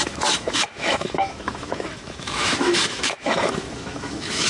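Kitchen knife peeling the skin off a mango, a series of irregular short scraping strokes as the blade slices through the peel and flesh.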